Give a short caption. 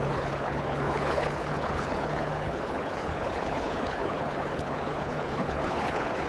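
Steady rush of shallow river water running fast over a rocky riffle.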